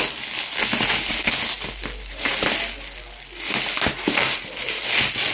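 Bubble wrap crinkling and crackling as it is handled and pulled off a parcel by hand, in irregular bursts with sharp clicks and a quieter stretch a little past the middle.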